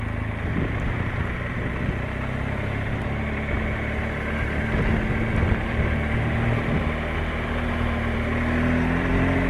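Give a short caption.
Motorcycle engine running under way.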